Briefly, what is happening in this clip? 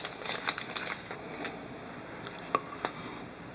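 Foil wrapper of a hockey trading-card pack being torn open and crinkled by hand.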